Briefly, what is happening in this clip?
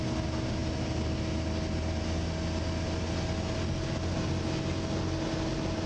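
Volvo B7TL double-decker bus heard from the upper deck while under way: a low diesel engine rumble with a loud whining cooling fan (a "hoover") over it. The whine holds steady, stepping slightly up or down in pitch a few times.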